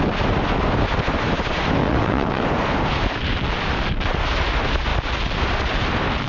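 Loud, steady wind rushing over a GoPro 11's microphone at riding speed, mixed with the rumble and scrape of a snowboard running over snow.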